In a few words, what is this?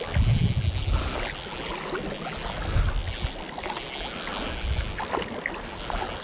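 wind and water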